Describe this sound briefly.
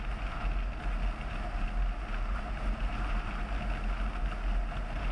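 Car driving steadily at road speed: continuous engine and tyre noise over a deep, even rumble, with no change in pace.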